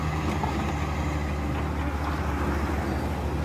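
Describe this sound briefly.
Diesel engine of a small hydraulic excavator running steadily while it digs.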